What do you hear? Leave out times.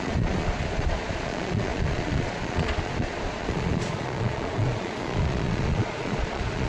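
Steady hissing room background noise, like a running fan.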